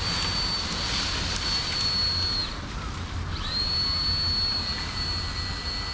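Engine-driven rope winch running: a steady high whine over a low engine hum. The whine drops away about two and a half seconds in and comes back up a second later.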